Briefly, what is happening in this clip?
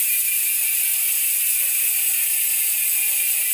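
Koozer XM490 rear hub's freehub pawls buzzing loudly as the rear wheel freewheels, the clicks slowing steadily as the wheel coasts down; the hub has been modified for a louder, wasp-like buzz.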